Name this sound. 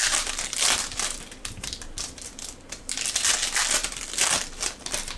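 pack wrapper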